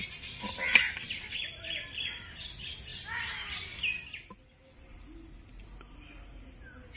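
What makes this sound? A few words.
animal calls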